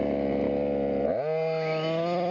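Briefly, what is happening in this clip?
Rovan LT305 30.5cc two-stroke gas engine of a Losi 5ive-T RC truck running at high revs, its pitch dipping and climbing back a few times as the throttle is eased and reapplied.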